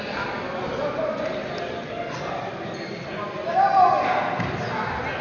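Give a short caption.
Indistinct voices echoing in a gymnasium during a wrestling bout.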